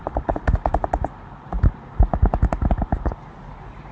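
Typing on a computer keyboard: two quick runs of key clicks with a short pause between them, ending a little before the end.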